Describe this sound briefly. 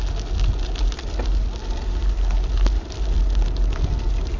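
A bicycle ridden over a gravel forest road: tyres crunching on the gravel, small rattles, and heavy wind buffeting the microphone.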